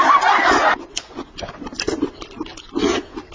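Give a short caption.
Close-miked eating.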